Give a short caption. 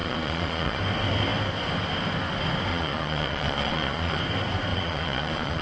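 Yamaha MT-15's 155 cc single-cylinder engine running under way, with wind and road noise on the onboard microphone.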